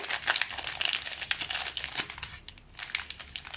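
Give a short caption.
Rustling and crinkling of packaging being handled: paper, a cardboard box sleeve sliding off its inner box, and small plastic accessory bags, in irregular bursts with short pauses between.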